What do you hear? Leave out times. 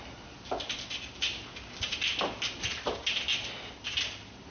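A cat playing with a fabric toy on a cord on a tile floor.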